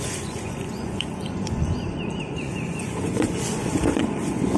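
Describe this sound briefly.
Handling noises: rustling with a scattered series of light clicks and knocks as hands handle a caught fish and gear in the grass.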